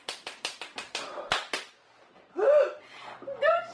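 A rapid run of about ten sharp hand slaps, about six a second, stopping about two seconds in: a man slapping his hands in pain from an extremely hot chili chip. A short pained vocal sound follows, then more voice near the end.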